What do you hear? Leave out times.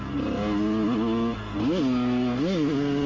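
Dirt bike engine under way on a trail, its pitch climbing and falling again and again with throttle and gear changes, with several brief drops where the throttle is shut off.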